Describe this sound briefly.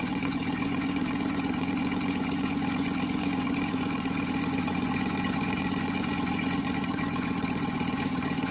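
UMS 75cc five-cylinder radial gas engine turning a Biela 22x10 three-blade propeller, running steadily.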